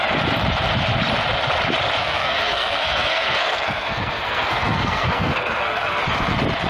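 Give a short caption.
Static hiss of an AM radio pulling in a weak, distant station at night.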